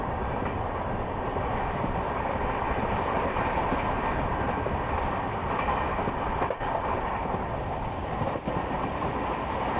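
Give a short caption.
Steady running noise of a moving Indian Railways passenger train, heard from an open coach doorway: wheels on the rails and rushing air, unbroken throughout.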